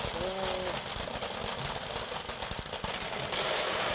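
Soybeans rattling through a homemade hand-cranked soybean sorter as its rollers turn and its sieve is shaken, a fast continuous clatter of many small hard beans.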